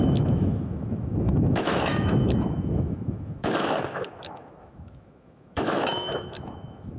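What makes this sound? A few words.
revolver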